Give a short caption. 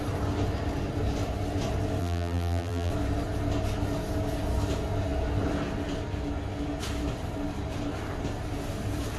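Steady hum and rumble of running machinery, with a few faint clicks.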